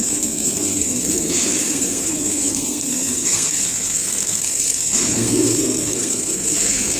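Electric arc welding on a steel pipe: the arc burns steadily with a continuous high hiss throughout.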